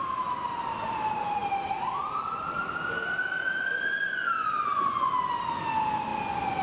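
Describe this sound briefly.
Emergency vehicle siren in wail mode over steady city traffic noise.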